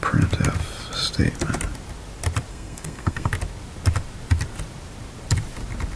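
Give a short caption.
Computer keyboard being typed on: irregular key clicks in short runs with brief pauses.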